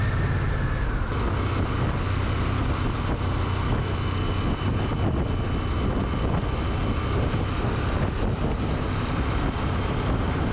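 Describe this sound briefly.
Harley-Davidson Pan America's V-twin engine running as the motorcycle rides through slow traffic, with wind and road noise picked up by a bike-mounted camera.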